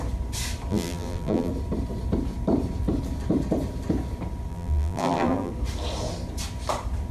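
Footsteps and light knocks as a person walks across a classroom floor to a whiteboard and writes on it with a marker. About eight short, separate knocks, the loudest a little past the middle.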